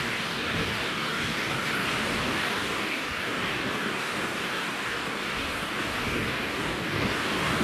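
Sea surf washing onto a sandy beach, a steady hiss of breaking waves, with wind buffeting the microphone and growing stronger near the end.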